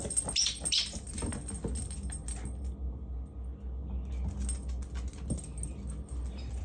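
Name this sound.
squeaky toy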